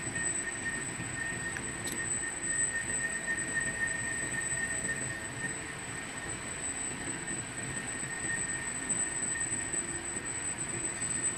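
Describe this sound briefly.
Large lathe boring out the bore of a heavy metal ring.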